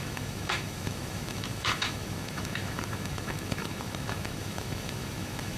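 Sharp clicks and taps of coloured pencils and a water brush pen being handled and set down, the loudest near the start and about two seconds in, then fainter scattered ticks over a low steady hum.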